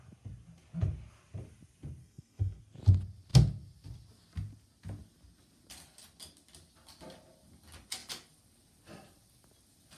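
A door being handled and someone moving about a small room: irregular knocks and thumps, the loudest a little after three seconds in, with a few sharper clicks later on.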